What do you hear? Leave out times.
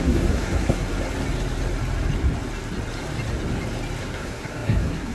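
Outboard motor running with the boat under way: a steady low engine drone under the rush of the wake.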